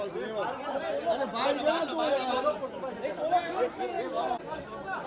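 Crowd chatter: many voices talking over one another at once, with no single speaker standing out.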